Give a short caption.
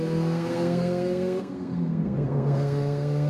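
Subaru WRX STI's turbocharged flat-four with an aftermarket exhaust, heard from inside the cabin as the car accelerates hard.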